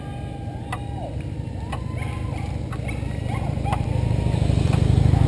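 Engines of a police motorcycle and a pickup truck approaching slowly, their rumble growing louder toward the end. Short tones that rise, hold and fall sound over it, with faint clicks about once a second.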